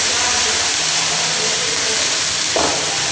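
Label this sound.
frying food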